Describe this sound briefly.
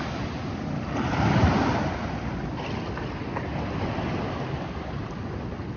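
Surf breaking and washing up a sand beach.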